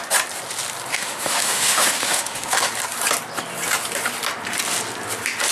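Cardboard packaging and plastic wrap being torn and pulled off a new shovel blade: crinkling and rustling with a string of sharp crackles and snaps.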